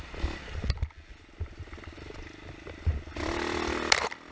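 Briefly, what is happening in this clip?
Dirt bike engine being ridden hard through woods, its note rising and falling as the throttle opens and closes.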